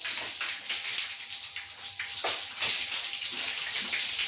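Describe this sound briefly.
Bucket bath: water scooped from a bucket and poured over the body with a mug, splashing steadily onto a concrete floor.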